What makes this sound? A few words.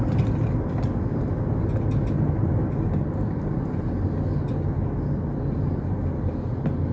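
car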